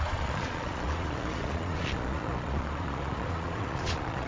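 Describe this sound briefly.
A 2015 Lexus IS250's 2.5-litre V6 idling steadily, with a few short knocks scattered through.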